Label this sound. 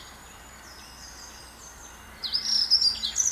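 songbird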